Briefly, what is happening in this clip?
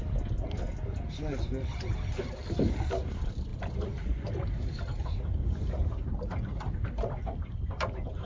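Wind rumbling on the microphone in open air over the water, uneven and constant, with scattered light clicks and brief snatches of a voice.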